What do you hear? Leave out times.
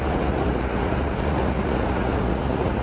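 Steady wind rush on a helmet-mounted microphone riding a Honda ST1300 motorcycle at road speed, the mic's lost windsock replaced by an improvised cover, with the bike's running and road noise beneath it.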